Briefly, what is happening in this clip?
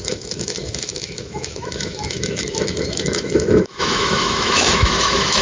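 Firewood crackling as it burns in a clay chulha under an iron wok, a quick run of small sharp pops.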